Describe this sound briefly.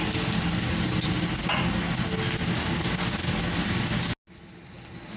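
Beef steak and vegetables sizzling on a teppanyaki steel griddle, a steady frying hiss.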